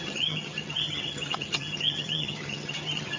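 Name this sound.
animal call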